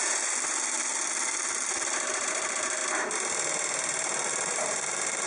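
Rebuilt Tunny machine running as it is zeroed after its program is set up: a loud, rapid electromechanical chatter that drops a little about two and a half seconds in and stops abruptly at the end.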